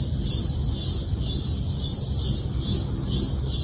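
Insects calling in a high-pitched pulsing chorus, about three pulses a second, over a steady low rumble.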